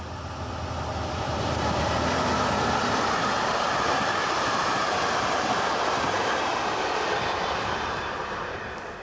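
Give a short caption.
WLE 22 diesel locomotive rumbling past at the head of a container freight train.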